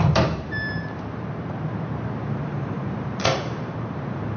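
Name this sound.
door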